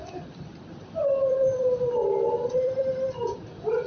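A dog howls about a second in: one long call lasting about two seconds that falls slightly in pitch. A short bark follows near the end.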